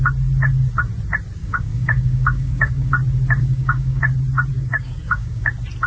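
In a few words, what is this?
hazard flasher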